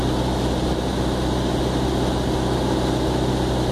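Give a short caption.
Aircraft engine and airflow noise heard from inside the aircraft on final approach: a steady low drone with a constant hum and no change in pitch.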